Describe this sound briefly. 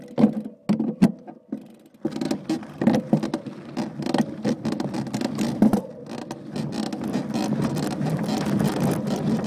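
Trek Top Fuel 9.9 SSL full-suspension mountain bike ridden on a dirt trail.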